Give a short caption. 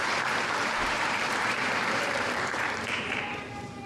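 Audience applauding a graduate crossing the stage.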